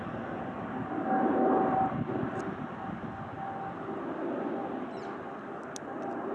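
Boeing 777 jet airliner's twin engines overhead, heard from the ground as a steady rumble with a faint steady tone in it, swelling louder for a moment about a second in.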